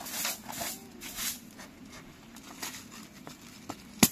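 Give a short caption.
Long bundled-straw hand broom sweeping a mat and dirt floor.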